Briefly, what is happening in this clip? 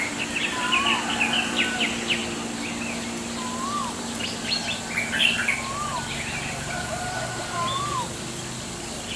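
Several wild forest birds calling.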